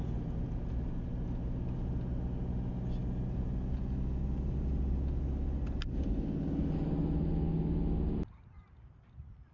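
Van engine and tyre noise heard from inside the cab while driving, a steady low drone with the engine note swelling a little near the end. It cuts off suddenly about eight seconds in, leaving only a quiet open-air hush.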